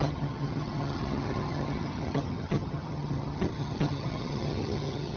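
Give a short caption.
Five-car Class 172 Turbostar diesel multiple unit pulling in alongside the platform: a steady low rumble with sharp clicks in close pairs as each bogie's wheels cross a rail joint, about five pairs in all.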